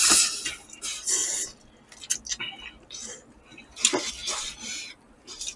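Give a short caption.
People slurping instant ramyeon noodles and chewing, with small clicks of chopsticks and spoons against the bowls.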